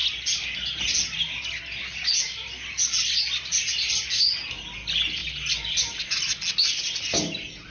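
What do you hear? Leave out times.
A flock of budgerigars chirping and chattering nonstop, many short warbling calls overlapping.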